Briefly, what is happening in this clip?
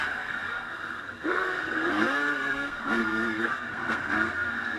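1989 Honda CR250's single-cylinder two-stroke engine under hard riding, revs climbing and falling again and again.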